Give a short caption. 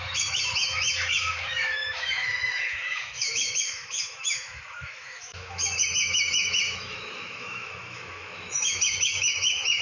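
Birds calling.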